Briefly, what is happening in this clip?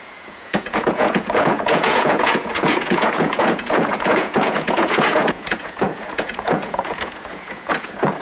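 Outdoor hand water pump being worked.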